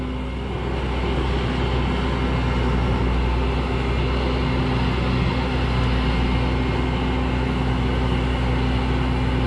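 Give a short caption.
Bobcat skid-steer loader's diesel engine running steadily.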